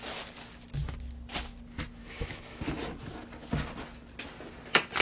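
Tissue paper rustling and crinkling as hands work through it inside a cardboard jersey box, with several sharp knocks and taps of the box being handled. The loudest is a pair of knocks near the end.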